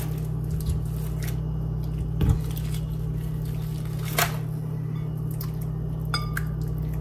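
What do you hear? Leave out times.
Raw chicken thighs being turned in a wet balsamic marinade with a fork, giving soft squishes and a few light clicks of the fork against the glass bowl, over a steady low hum.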